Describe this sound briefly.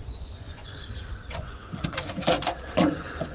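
A bird calling in the background over a low rumble.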